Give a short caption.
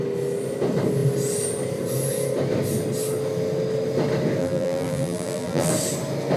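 Kintetsu 1026 series train's Hitachi GTO-VVVF traction inverter heard from inside the car: a motor tone that climbs slowly in pitch as the train gains speed.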